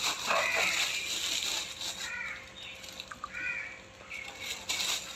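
Metal spoon scooping and stirring gram flour in a glass bowl, with a soft rustling scrape in the first second and again near the end. A bird gives short calls about four times.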